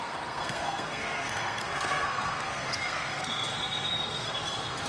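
Basketball bouncing on a gym floor under the chatter of spectators in a large hall, with a short high squeak a little after midway.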